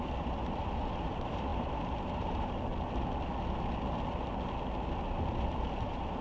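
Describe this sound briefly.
Steady noise of a car driving in rain: tyres on the wet road and the engine running, even throughout with no sudden events.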